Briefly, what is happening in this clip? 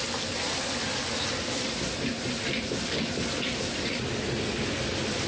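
Stir-frying in a wok: food sizzling over a steady hum, with occasional sharp clanks of a utensil against the pan.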